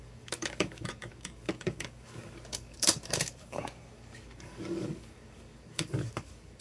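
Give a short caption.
A plastic Hakko FR-301 desoldering gun and its cord being picked up and moved about on a desk.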